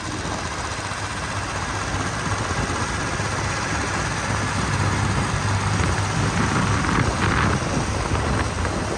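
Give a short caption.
JCB 3DX backhoe loader on the move on a paved road: its diesel engine runs steadily under a constant hiss of wind and tyre noise, with a couple of brief swells.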